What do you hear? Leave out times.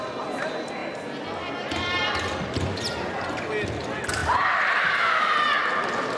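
Sabre fencers' feet thudding and stamping on the piste during an exchange.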